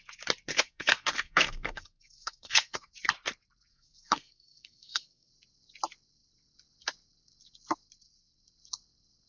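Tarot cards being shuffled by hand, a quick run of crisp snapping clicks for about four seconds. Then single sharp clicks about a second apart as cards are drawn and laid down on the table.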